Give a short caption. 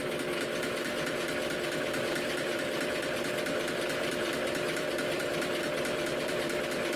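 Household electric sewing machine running steadily at speed, zigzag-stitching the folded edge of thin fabric: a rapid, even clatter of needle strokes over a motor hum.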